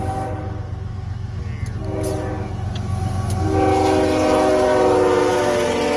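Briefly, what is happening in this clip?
CSX freight locomotives blowing a multi-note air horn in several blasts.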